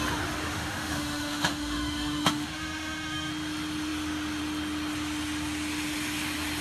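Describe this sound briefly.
A machine running with a steady whir and a constant hum.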